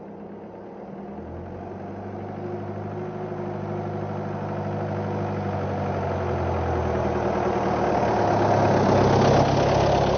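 1989 Mitsubishi Pajero 4x4 engine running at a steady pace, growing steadily louder as the vehicle approaches and drives over, loudest near the end as its underside passes overhead.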